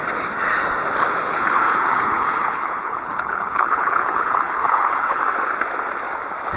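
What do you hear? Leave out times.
Sea washing over a shingle shore: a steady hiss of water through pebbles, swelling and easing.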